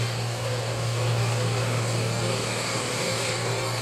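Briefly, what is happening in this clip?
Diesel farm tractor pulling a sled under full load, its engine running hard and steady.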